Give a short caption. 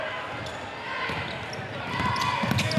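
Live game sound in a school gym: crowd voices and shouts, sneakers squeaking on the hardwood and the basketball bouncing.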